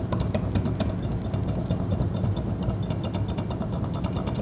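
Metal Z-axis gearbox being wiggled back and forth on its motor shaft to work it loose: light, irregular clicks and knocks over a steady low hum.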